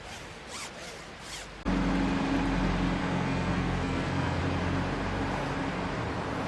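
Metal zipper on a hoodie being zipped in several quick strokes, then a sudden switch to a louder, steady low engine drone of a bus in the street.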